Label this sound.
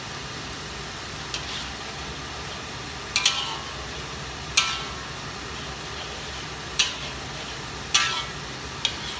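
wok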